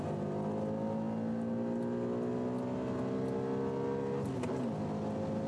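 Audi RS4 Avant's engine heard from inside the cabin while accelerating, its pitch climbing steadily through a gear, dropping briefly at an upshift about four and a half seconds in, then climbing again.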